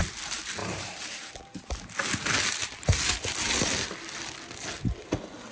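Plastic packaging crinkling as the parts of a new electric meat grinder are handled, with several knocks of the parts being bumped; the loudest knock comes about halfway through.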